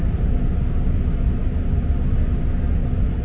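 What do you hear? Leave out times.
Steady low rumble and hum inside a BART train car standing at a station, with no change in level.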